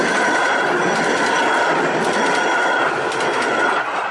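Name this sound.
steam train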